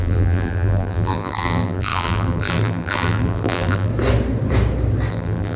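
Crisp bites into a piece of raw cucumber, two sharp crunches about one and a half seconds in, followed by steady chewing with softer crunches.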